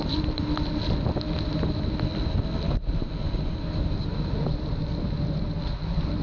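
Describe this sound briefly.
Wind rushing over the microphone of a camera on a moving bicycle, mixed with the hiss of tyres rolling on wet pavement in the rain.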